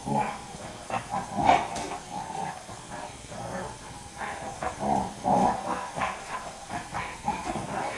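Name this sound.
dog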